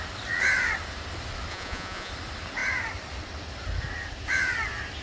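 A crow cawing three times, harsh calls about two seconds apart, over a low steady rumble.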